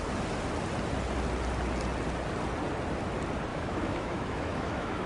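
Steady rain hissing on the forest's wet leaves, with a few faint drip ticks and a low rumble underneath.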